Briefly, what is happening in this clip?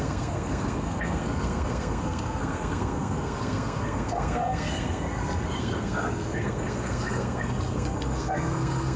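Steady outdoor rumble, with faint, indistinct voices now and then.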